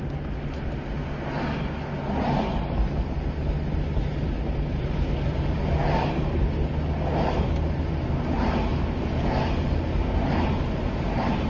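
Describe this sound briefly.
A car driving, heard from inside the cabin: a steady low engine and road hum with tyre noise.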